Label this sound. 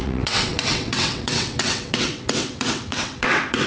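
knocking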